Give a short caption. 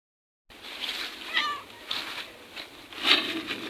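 A cat meowing quietly, two short meows.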